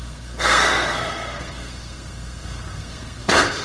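A person's breathing during a martial-arts form: a long, fading exhale about a second in, then one short, sharp, loud burst near the end.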